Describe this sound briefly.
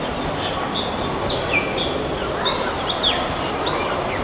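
Small birds chirping repeatedly in short, quick high notes over a steady background hiss.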